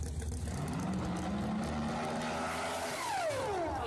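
Supercharged Hemi V8 of a 1970 Camaro drag car running hard down the strip. Its engine note rises in pitch, then several falling whines follow about three seconds in, over a steady low rumble.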